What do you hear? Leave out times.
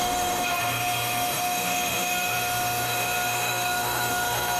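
Woodmaster CNC four-axis copy shaper running, its cutter spindles and sanding drums shaping a curved wooden workpiece with a steady, high, multi-toned whine over the noise of cutting.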